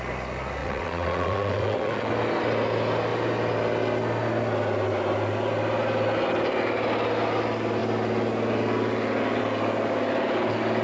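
John Deere farm tractor's diesel engine revving up about a second in, then running steady under heavy load as it pulls the weight-transfer sled.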